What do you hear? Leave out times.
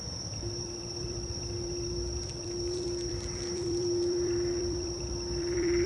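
Crystal singing bowl rubbed around its rim with a wand, giving a low, steady hum.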